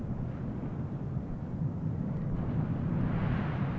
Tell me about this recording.
hydrophones buried in the sand of dunes